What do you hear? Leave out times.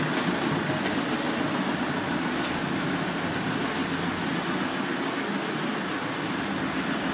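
Opel Vectra's engine idling steadily in an enclosed garage.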